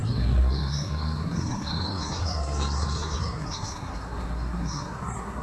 The Poplars Roseworth Avenue The Grove
A family play hide and seek
of a sort
the three children dressed in ski suits
Birdsong comes and goes
but I see few birds
The low winter sun is lighting up the grass
a carpet of frost-droplet sparkles